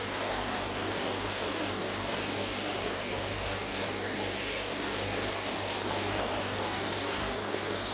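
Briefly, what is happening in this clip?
Steady rushing of water circulated by aquarium filters and pumps, with a steady low hum underneath.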